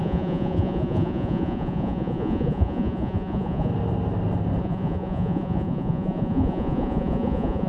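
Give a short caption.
BMW E39 M5's 4.9-litre V8 heard from inside the cabin while cruising on a motorway, its note rising and falling gently with small changes in speed over steady road noise.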